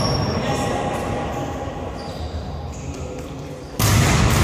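Low gym-hall ambience, then about four seconds in a volleyball is hit hard on the serve: a sudden loud smack that carries through the big hall.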